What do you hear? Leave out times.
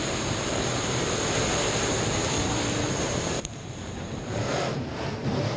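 Super late model dirt race car's V8 engine and chassis noise heard from inside the cockpit, running continuously.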